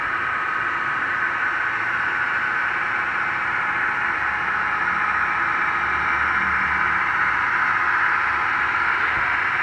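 HO scale Atlas Genset diesel locomotives running past with a steady hiss. It grows a little louder as they draw near and cuts off suddenly near the end.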